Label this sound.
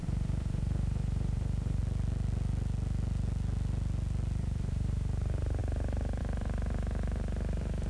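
engine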